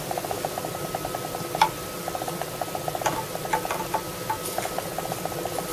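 Cat lapping water: quick, even runs of soft ticking laps, broken by a few sharper clicks around the middle.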